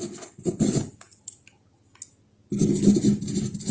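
Felt-tip marker writing on the pebbled faux-leather lid of a case: short scratchy pen strokes at first and again for the last second and a half, with a few faint clicks in the pause between.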